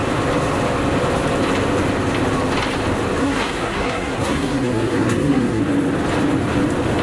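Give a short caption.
Ride inside a 1998 Mitsubishi Fuso Aero Midi MK (KC-MK219JVF) city bus under way: a steady diesel engine drone and road rumble, with scattered light rattles from the body.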